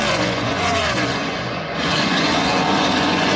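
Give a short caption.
NASCAR Cup Series stock car's V8 engine going past at full speed, its pitch falling as it passes.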